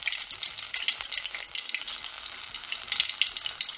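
A whole scotch bonnet pepper sizzling in hot oil in a cast-iron pot: a steady, dense crackle of small pops. The oil has been heated to the point of hazing and smoking.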